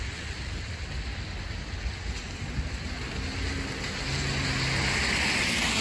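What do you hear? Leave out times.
A motor vehicle passing on the street over a steady background of traffic.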